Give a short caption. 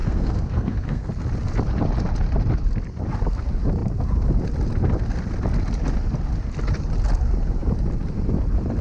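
Mountain bike descending fast on a loose gravel and dirt trail: steady wind roar buffeting the helmet camera's microphone, with constant clatter of tyres on stones and the bike rattling over bumps.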